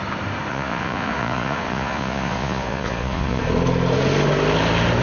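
BMW 1 Series prototype's 1.5-litre three-cylinder twin-turbo engine running with road noise as the car drives. About three and a half seconds in, the engine gets louder and its pitch climbs steadily as it accelerates.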